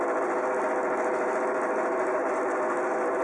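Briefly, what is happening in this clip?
Repsol Honda MotoGP bike's V4 racing engine running steadily at raised revs.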